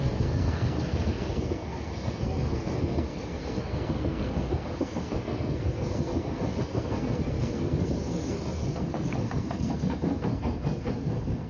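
NJ Transit electric-hauled passenger train passing close at speed, its wheels clicking over the rail joints in a steady run of clicks near the end, with a brief high hiss about eight seconds in.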